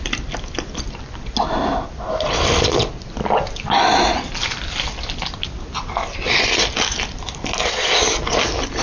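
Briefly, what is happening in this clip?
Close-miked chewing and crunching of a mouthful of bibimbap mixed with fresh spring cabbage (bomdong) and julienned raw radish salad, a dense run of small wet crunches.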